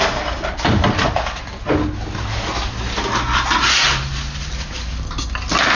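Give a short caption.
Knocks, clatter and scraping of black ABS plastic drain pipe and fittings being set and shifted in a dirt trench, with a few louder scrapes.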